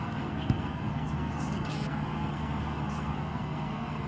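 A distant engine running steadily, with one short thump less than a second in.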